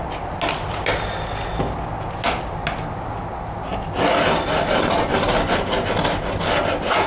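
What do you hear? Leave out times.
Pencil scratching across a sheet-metal disc in repeated strokes along a steel ruler, marking out lines.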